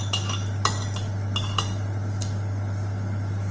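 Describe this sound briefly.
Metal spoon clinking against a ceramic soup plate while eating, in irregular clusters of short sharp taps, over a steady low hum.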